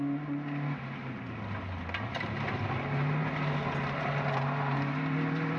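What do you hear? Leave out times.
Vauxhall Nova rally car's engine at high revs on a gravel stage, getting louder as it approaches.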